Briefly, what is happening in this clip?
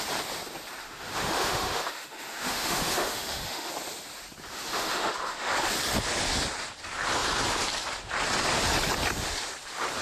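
Wind rushing over the microphone of a skier's helmet or chest camera at speed, mixed with ski edges scraping on hard-packed snow.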